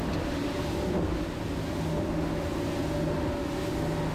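Twin Mercury Verado 300 V8 outboards running steadily with the boat underway, a constant engine drone under heavy wind rush on the microphone.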